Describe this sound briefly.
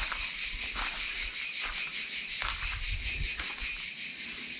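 Cicadas buzzing in a steady high-pitched chorus that pulses rapidly, with a few soft clicks and low thumps underneath.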